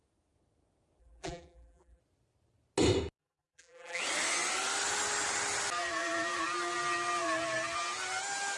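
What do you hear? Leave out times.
Two wooden knocks as guide boards are set down.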